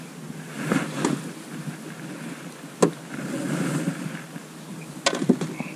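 A few sharp knocks and clicks, with a quick cluster of them near the end, over a low rustling noise: handling noise aboard a small fishing boat.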